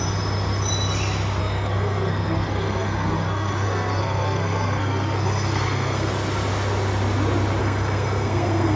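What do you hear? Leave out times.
Diesel railcars idling at a station platform: a steady low engine hum.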